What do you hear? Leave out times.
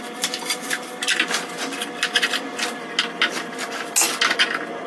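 Packaging being pulled off an electric kick scooter and its handlebar handled: irregular crinkling of plastic wrap with light clicks and taps, over a faint steady hum.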